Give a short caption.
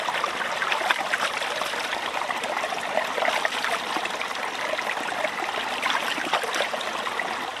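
A shallow mountain stream babbling and trickling over stones.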